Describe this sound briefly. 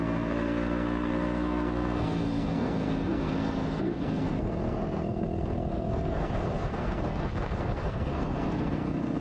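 Dirt bike engine running under way, heard from the bike itself, with wind noise over the microphone.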